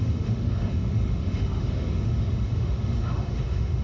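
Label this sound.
engine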